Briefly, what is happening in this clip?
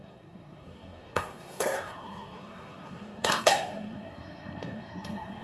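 Stainless steel plates and vessels clinking as thatte idlis are handled and stacked on a steel plate: several sharp metallic clinks with short ringing.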